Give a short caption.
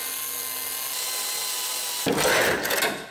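Workshop hand-tool noise on rusted car body sheet metal: short bursts of scraping and knocking, broken by silent gaps.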